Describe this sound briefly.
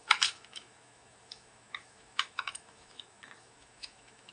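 Light plastic clicks and taps as batteries are pressed into a TV remote's battery compartment and the plastic battery cover is fitted back on. Scattered single clicks.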